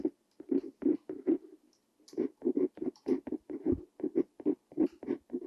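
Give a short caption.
Steel nib of a Parker Jotter fountain pen scratching across paper, writing Korean characters in quick short strokes, the strokes coming in clusters with brief pauses between words.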